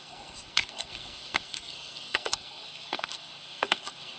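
Footsteps of sneakers climbing concrete steps: a series of short, sharp taps, roughly one or two a second, over a steady low hum.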